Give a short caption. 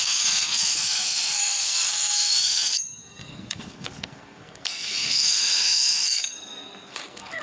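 Cordless circular saw cutting through pine 2x4 boards in separate cuts.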